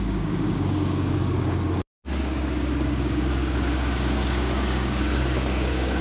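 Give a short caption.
Holden HT Monaro's V8 engine rumbling loudly at idle and low speed as the car creeps across the yard and into the shed.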